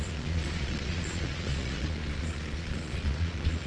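Distant narrow-gauge steam train running past, heard as a low steady rumble mixed with wind on the microphone, with short high bird chirps every half second to a second.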